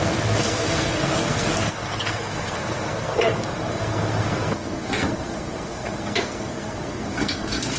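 Chicken pieces sizzling in a frying pan while a spatula stirs them. After about two seconds the sizzle drops away, and a few separate sharp clinks and knocks of pan lid and kitchenware follow, the first the loudest.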